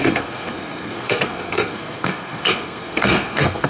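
Wire door of a plastic dog kennel being swung shut and latched: a string of sharp clicks and rattles, the two loudest close together near the end.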